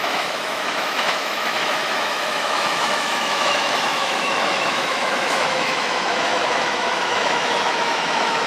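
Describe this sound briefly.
JR East E235-1000 and E233-1000 series electric trains running side by side.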